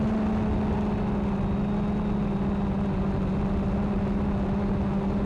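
Quanum Nova quadcopter's brushless motors and propellers humming steadily in flight, heard from the onboard camera, with a rushing noise over the hum.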